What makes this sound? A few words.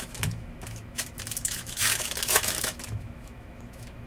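card pack wrapper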